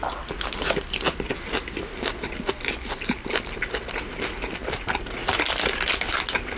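Close-up chewing and crunching of doner kebab meat and raw vegetables, with small wet mouth clicks; a louder run of crunches comes about five and a half seconds in.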